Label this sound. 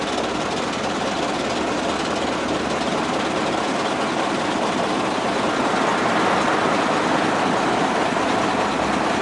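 truck engine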